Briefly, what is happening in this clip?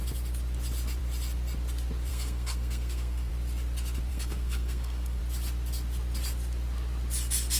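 Felt-tip marker writing on paper.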